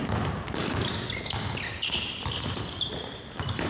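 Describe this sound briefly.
A basketball bouncing with irregular thuds on a hardwood gym floor, mixed with high sneaker squeaks from players running and cutting.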